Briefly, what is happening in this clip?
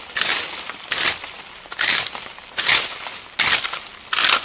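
Dry bamboo leaves and litter being swept across the ground with a long bamboo stick.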